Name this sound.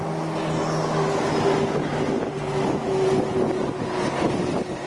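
engine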